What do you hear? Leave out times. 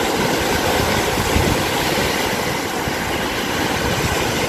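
Small lake waves breaking and washing up a sandy shore in a steady, unbroken rush of surf.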